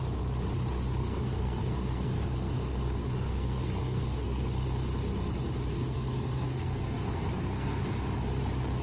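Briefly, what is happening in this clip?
Avro Lancaster bomber's Rolls-Royce Merlin V12 piston engines running loud and steady, with no change in speed.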